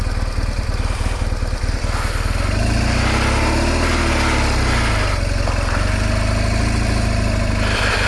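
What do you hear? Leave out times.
BMW R1200GS boxer-twin engine running on the road, its pitch rising and falling several times as the bike speeds up and slows, over a steady low rumble.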